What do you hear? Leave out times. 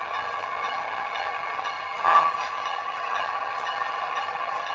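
Model diesel locomotive's sound decoder playing a steady engine sound through a small speaker.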